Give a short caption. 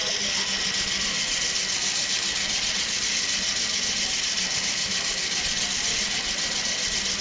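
Diesel locomotive engine running steadily.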